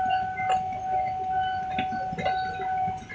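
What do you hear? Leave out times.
Railway level-crossing warning alarm sounding with one steady tone while an electric commuter train passes over the crossing.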